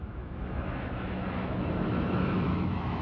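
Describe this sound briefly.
Twin-engine jet airliner flying low overhead.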